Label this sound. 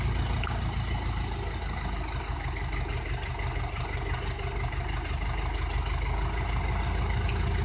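diesel engine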